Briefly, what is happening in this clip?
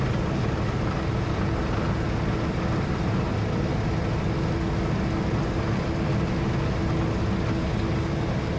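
A JCB Pothole Pro's diesel engine and hydraulics running steadily under load while its road planer works the surface.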